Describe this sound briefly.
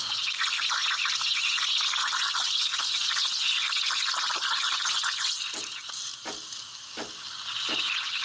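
Breville 800ESXL espresso machine's steam wand blowing steam into a glass of water: a few sputters as the steam knob opens.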